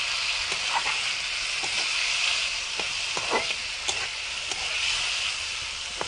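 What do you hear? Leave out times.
Tomato paste sizzling in hot oil with spiced potato pieces in a wok.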